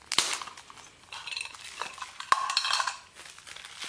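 Hard plastic survival kit case being opened and emptied by hand: sharp clicks about half a second in and again about two and a half seconds in, with plastic rattling and rustling between as the bagged items are pulled out.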